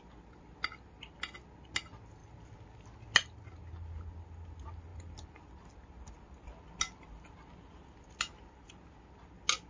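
Metal spoon clinking against a bowl while eating: about eight sharp, separate clinks, the loudest about three seconds in.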